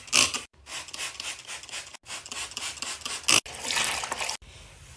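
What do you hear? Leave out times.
Short cut-together bathroom-sink cleaning sounds: rubber cleaning gloves rubbing and tap water running over a gloved hand into a ceramic sink. A few sharp knocks and clicks stand out.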